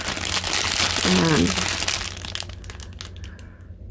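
Thin plastic zip bags of diamond-painting drills crinkling as a strip of them is handled, loudest about a second in and dying away after two seconds.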